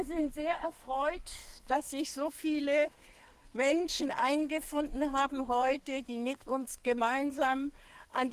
Altonaer Blutsonntag - Gedenktag Justizopfer Altonaer Blutsonntag, 01.08.2009. Teil 1
Rede von Andreas Grutzeck, Schatzmeister der CDU Fraktion & Präsident der Bezirksversammlung Hamburg Altona
Hamburg, 1 August